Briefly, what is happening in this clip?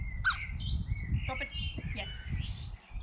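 Small birds chirping and calling.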